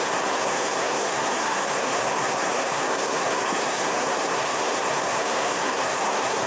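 Small waterfall cascading down stepped rock ledges into a shallow creek pool: a steady rush of falling and splashing water.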